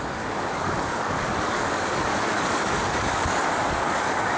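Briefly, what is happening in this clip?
Twin rear-mounted Williams FJ44 turbofans of a Cessna CitationJet CJ3+ running at taxi power.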